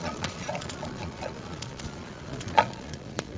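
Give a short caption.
Wood fire crackling in a small stainless-steel camp wood stove, with irregular sharp clicks and light knocks as sticks of firewood are fed into its firebox.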